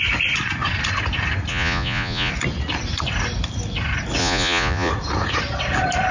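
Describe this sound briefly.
A person chewing and crunching food close to the microphone, with irregular wet clicks and crackles.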